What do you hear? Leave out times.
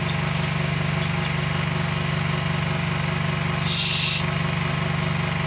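A steady low mechanical hum, as of a motor running, throughout.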